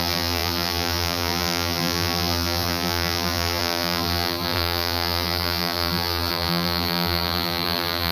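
Steady wash of water from a street flooded by a rainstorm: floodwater running along the road, possibly with heavy rain, as an even noise with no breaks.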